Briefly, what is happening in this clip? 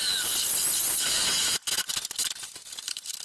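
A cordless power tool run in short loud bursts, working through the camper van's wall panel.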